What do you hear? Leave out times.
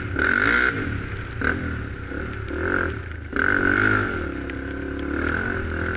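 ATV engine running on a trail ride, its pitch rising and falling over and over as the throttle is worked, with short clattering knocks from the machine going over bumps.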